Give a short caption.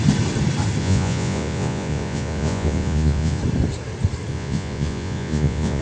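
ER9T electric multiple unit passing close by along a station platform.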